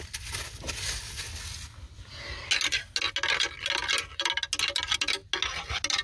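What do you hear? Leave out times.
Deer antlers knocked and rattled together, a clattering of sharp clicks.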